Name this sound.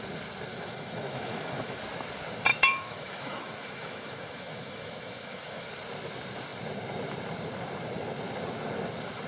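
gas stove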